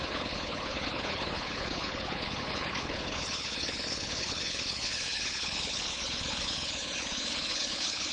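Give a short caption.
Homemade bench circular saw ripping teak planks lengthwise, its large blade driven by a stationary engine running steadily under load. The tone shifts abruptly a few times.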